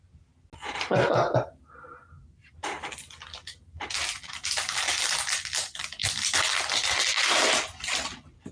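Foil wrapper of a baseball card pack crinkling and tearing as it is ripped open by hand, loudest near the end. A brief loud noise comes about a second in.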